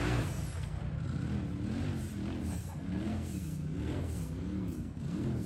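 UTV engine revving up and down again and again, its pitch rising and falling about once or twice a second over a steady low rumble.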